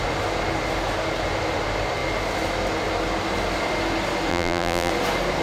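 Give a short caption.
Steady mechanical hum of the air conditioning inside an air-conditioned tram car, with a thin steady whine above it.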